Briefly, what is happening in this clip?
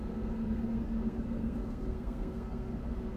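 Steady engine and airflow noise inside the cabin of an Airbus A321neo airliner: a constant rumble with a steady hum that neither rises nor falls.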